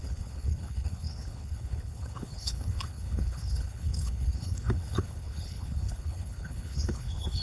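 Outdoor forest ambience: a steady low wind rumble on the microphone, a steady high insect hum and a few faint bird chirps, the clearest near the end. Scattered soft clicks from a macaque chewing fruit, the strongest about two and a half and five seconds in.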